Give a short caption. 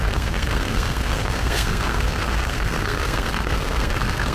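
Steady rain falling, a continuous even hiss of drops with no let-up.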